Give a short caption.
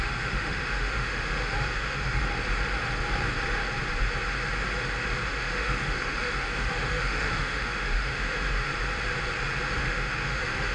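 Peugeot Vivacity 50cc scooter engine running steadily under way at road speed, mixed with heavy wind rush and low buffeting.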